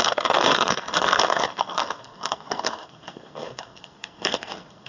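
Crinkly potato chip bag being handled and set down: dense crinkling for about three seconds, then thinning to a few faint rustles.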